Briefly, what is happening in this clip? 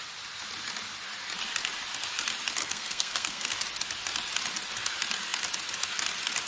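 HO-scale E5 series shinkansen model train running close past on KATO Unitrack.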